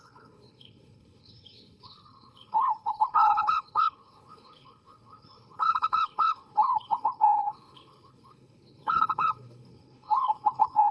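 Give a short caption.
Zebra dove (perkutut) cooing.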